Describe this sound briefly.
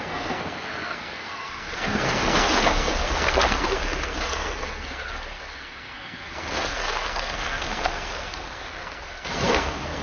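Sea water washing and splashing in several swells.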